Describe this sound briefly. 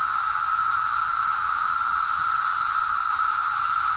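A dense chorus of 17-year periodical cicadas (Magicicada) singing: a very loud, steady, unbroken whirring drone with a fainter high hiss above it, a sound the recordist likens to a UFO.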